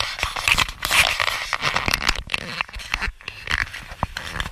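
Handling noise from a carried camera: irregular clicks, knocks and crackles.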